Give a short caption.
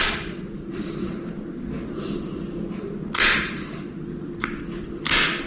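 Dog nail clippers snapping through the dog's claws: four sharp clips, spaced unevenly.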